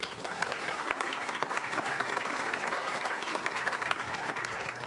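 Audience applauding: many hands clapping at once, starting suddenly and dying away near the end.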